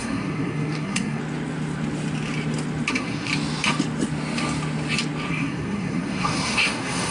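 Scattered light clicks and taps of a screwdriver and small servo parts being handled on a workbench, the sharpest about three and a half seconds in, over a low steady hum.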